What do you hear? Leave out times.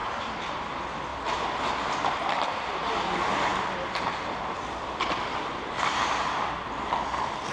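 Ice hockey skate blades scraping and carving on the ice close by, with several sharp clacks from sticks and puck.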